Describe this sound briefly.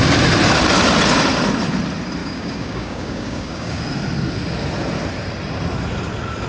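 Wooden roller coaster train running the track, likely an empty test run.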